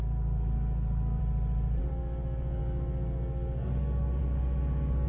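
Cat 262D skid steer's diesel engine running at idle and stepping up in engine speed several times as the throttle dial is turned toward high idle to warm it up in the cold.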